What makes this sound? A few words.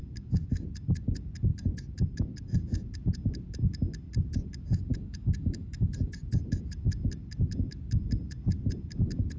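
oven timer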